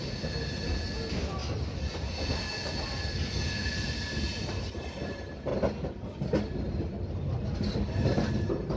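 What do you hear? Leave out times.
Indian Railways passenger train rolling through a junction yard: steady rumble of the coach wheels on the track.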